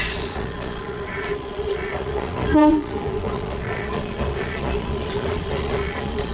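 Electric suburban EMU train running over a bridge, its wheels clacking over rail joints in an uneven series. One short, loud horn blast sounds about two and a half seconds in.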